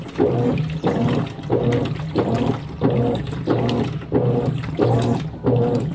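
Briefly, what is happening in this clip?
Consul 16 kg top-load washing machine agitating a load of jeans.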